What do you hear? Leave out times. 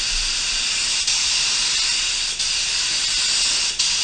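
Tuba TR300 HVLP gravity-feed spray gun hissing steadily as it sprays clear coat.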